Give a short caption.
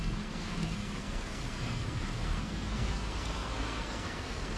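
Steady rain and traffic on a wet city street, with low rumble and wind on the microphone.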